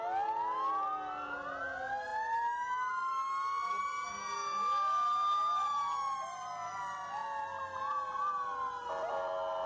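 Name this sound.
siren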